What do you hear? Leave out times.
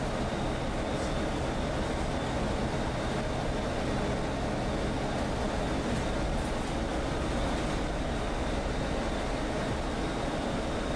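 Cabin noise inside a guided bus running along a concrete guideway: a steady rumble of engine and tyres on the track.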